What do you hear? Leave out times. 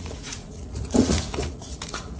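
Paper banknotes rustling as they are handled and slid into a cash-binder envelope pocket, with scattered light clicks and taps as the binder's pages are turned.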